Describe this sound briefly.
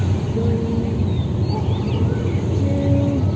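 Outdoor ambience: a steady low background noise with scattered small bird chirps and a few short, held whistle-like notes.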